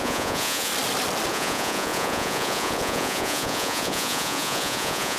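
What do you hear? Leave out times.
Live gospel band and congregation playing and singing loudly, so loud that the recording is overloaded and distorted: drums, keyboard and voices blur into one dense noise with drum hits showing through.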